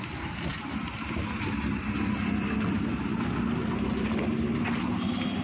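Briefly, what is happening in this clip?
A steady low engine hum, like a vehicle idling, with a few faint ticks.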